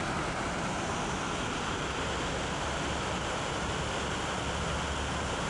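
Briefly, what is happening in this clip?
Steady rush of a rocky stream cascading as whitewater into a pool.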